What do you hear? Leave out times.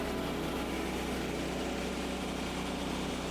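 Small gasoline engine of a Woodland Mills HM130 portable bandsaw mill running steadily.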